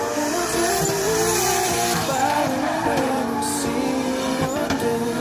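Drift car sliding in tight donuts, tyres squealing and engine revving.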